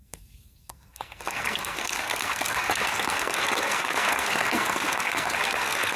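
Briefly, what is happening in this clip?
Concert audience applauding: a hush.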